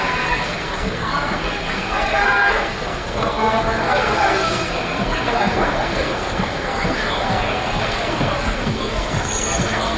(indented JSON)
{
  "title": "Huaxi St., Wanhua Dist., Taipei City - SoundWalk",
  "date": "2012-10-31 19:17:00",
  "latitude": "25.04",
  "longitude": "121.50",
  "altitude": "15",
  "timezone": "Asia/Taipei"
}